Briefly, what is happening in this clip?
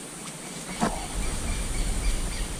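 Steady high buzz of insects, with a few sharp clicks.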